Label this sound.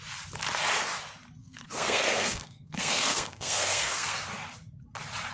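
soil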